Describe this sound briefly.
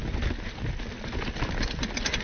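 Orange P7 steel hardtail mountain bike riding fast over a rooty dirt trail: a continuous low rumble of tyres and air over the camera, broken by frequent quick clicks and clatters as the bike's chain and frame rattle over bumps.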